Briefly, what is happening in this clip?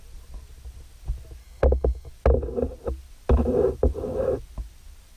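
Muffled underwater sound picked up through a GoPro Hero 4's waterproof housing.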